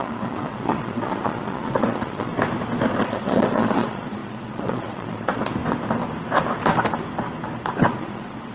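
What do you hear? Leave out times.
A cardboard shipping box being opened by hand: irregular scratching, scraping and tearing of packing tape and cardboard, with scattered sharp clicks.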